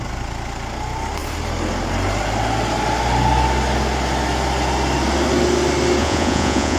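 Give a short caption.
Fermec 860 backhoe loader's diesel engine running as the machine drives and lifts its loaded front bucket.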